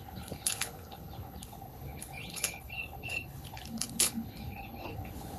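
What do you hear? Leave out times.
Small birds chirping on and off, over faint clicks and scrapes of a knife cleaning raw shrimp.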